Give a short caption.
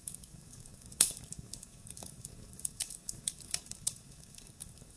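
Wood fire burning in a fireplace: irregular sharp crackles and pops over a low, steady rumble, with a few louder pops along the way.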